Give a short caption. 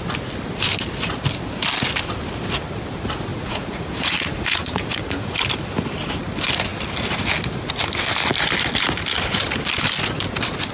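A metallic foil crinkle ball toy crinkling in irregular bursts as a kitten bats, grabs and bites at it.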